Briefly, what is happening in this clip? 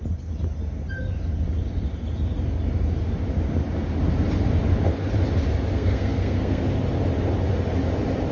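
Diesel-hauled passenger train moving past the platform: a steady low engine rumble and rolling wheels.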